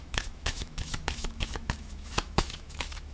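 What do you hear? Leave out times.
A deck of cards being shuffled by hand.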